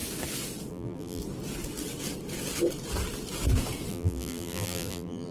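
Cardboard shoebox being opened and its paper wrapping rustling and crinkling, with one low knock just before three and a half seconds in.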